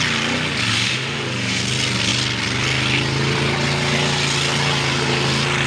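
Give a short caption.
Ford 460 big-block V8 with open headers, revving hard under load in a mud truck.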